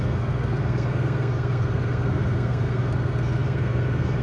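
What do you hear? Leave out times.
Steady low drone of running machinery, an even engine-room hum. The emergency diesel generator has not yet been started.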